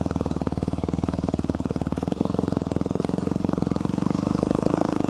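Dirt bike engine running steadily, with an even, rapid firing rhythm.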